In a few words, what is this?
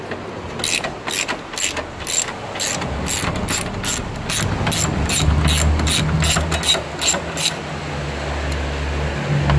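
ratchet wrench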